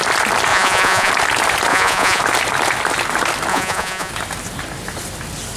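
Crowd applauding, loudest over the first few seconds and then dying away.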